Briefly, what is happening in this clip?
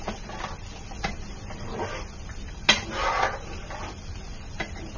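Steel ladle stirring chilli paneer in a frying pan: soft scrapes and light clinks against the pan.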